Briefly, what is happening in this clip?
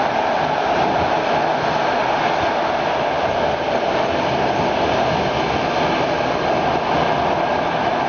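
Steady running noise of a Saltsjöbanan Class C10 electric commuter train cruising, heard from inside the car: an even rumble of wheels on rail with a constant hum. Faint clicks come now and then.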